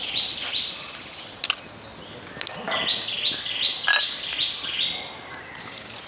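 A bird calls a quick run of identical high notes, about three a second. It breaks off for a couple of seconds and then starts again. A few sharp clicks fall between and over the calls, the loudest about four seconds in.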